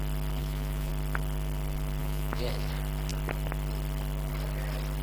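Steady electrical mains hum, with a few short faint clicks or taps a little past the middle.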